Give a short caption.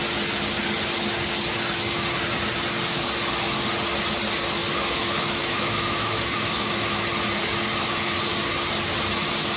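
Dust extraction vacuum running with a steady hum and hiss, drawing through the hose of a hand sanding block as body filler is hand-sanded with 180-grit paper.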